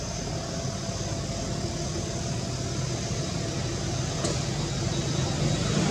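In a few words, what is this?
ambient noise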